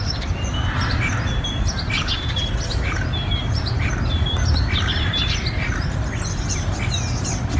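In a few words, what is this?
birds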